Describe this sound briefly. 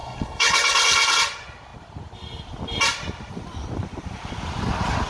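Bus horn.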